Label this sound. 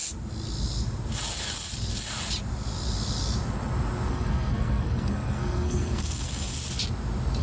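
aerosol spray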